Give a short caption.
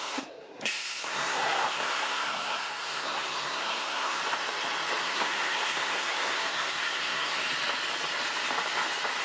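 Hynade CUT60DN plasma cutter cutting steel.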